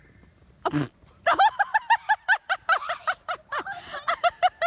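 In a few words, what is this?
laughter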